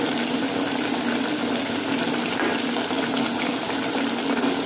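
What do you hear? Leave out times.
Thekua dough cookies deep-frying in hot oil in a pan: a steady bubbling sizzle.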